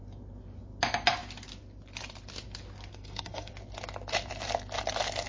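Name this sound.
cookies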